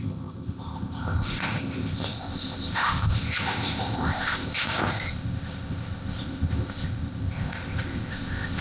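Split-wood kindling crackling as it catches in a steel mangal, with sharp pops now and then, the loudest about one and a half seconds in. Birds and insects chirp steadily in the background.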